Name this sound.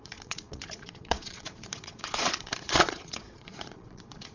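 card pack wrapper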